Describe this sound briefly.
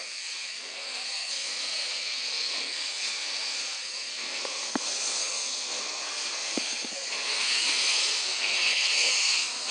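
Steam locomotive venting steam.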